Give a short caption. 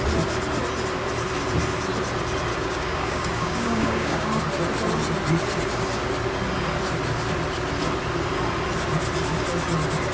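Paintbrush bristles scratching across paper, drybrushing soft pastel onto a drawing.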